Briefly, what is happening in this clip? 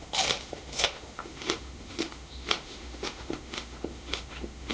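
Close-up eating sounds: crab and seafood fried rice being bitten and chewed, with many sharp, irregular crunches.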